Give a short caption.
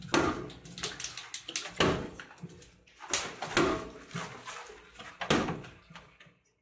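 Plastic water bottle flipped over and over, landing on a glass table-top.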